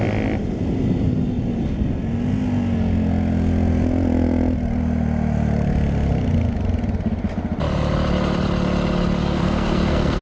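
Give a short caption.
Dirt bike engine running under way, its pitch rising and falling as the rider accelerates and shifts.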